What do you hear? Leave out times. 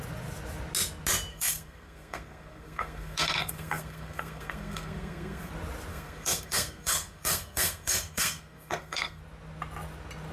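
Sharp metal-on-metal strikes in quick bursts of three to seven, with short ringing, as a hacksaw blade is driven against the iron rivets of an air-cooler motor's end cover to shear them off and free the old bush. A low steady hum runs underneath.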